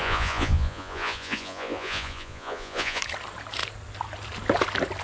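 Shallow river water running over rocks, with scattered light clicks and knocks and a low rumble underneath.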